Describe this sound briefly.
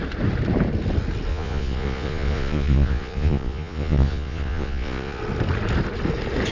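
Wind rushing over the camera microphone with the Specialized Stumpjumper mountain bike's tyres rolling over dirt and scattered rattles and knocks from bumps on a fast descent.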